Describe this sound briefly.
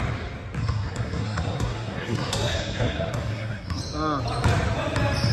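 A basketball bouncing on a hardwood gym floor during a pickup game, with players' indistinct shouts and chatter, echoing in a large gym.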